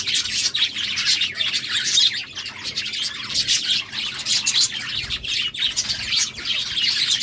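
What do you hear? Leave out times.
A flock of budgerigars chattering and chirping continuously in a dense, busy warble. A few brief low thuds break in here and there.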